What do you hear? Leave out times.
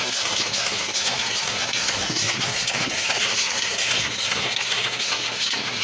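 Ruston Hornsby horizontal stationary diesel engine running steadily, driving a long flat belt.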